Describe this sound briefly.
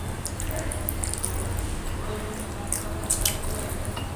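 Bare fingers squishing and mixing cooked rice with curry on a steel plate, with wet chewing and many small, sharp clicks.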